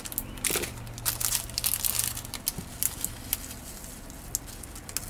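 Small clear plastic bead bag crinkling as it is handled, with small glass Miyuki drop beads trickling out and clicking into a palm. The crinkling and clicking are busiest in the first half and turn to scattered single clicks later.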